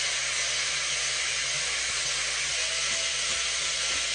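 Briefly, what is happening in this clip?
A steady, even hissing noise, with faint wavering tones beneath it.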